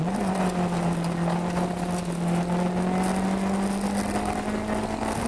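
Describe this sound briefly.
Rally car engine heard from inside the cabin on a gravel stage.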